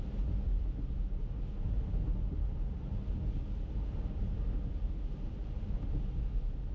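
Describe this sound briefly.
Steady in-cabin road noise of an Acura MDX driving on a wet road in the rain: a low rumble from tyres and engine, with the hiss of the tyres on water.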